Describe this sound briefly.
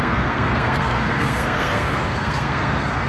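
Steady outdoor traffic and engine rumble, with a few faint clicks.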